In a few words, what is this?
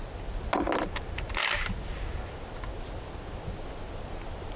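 rifle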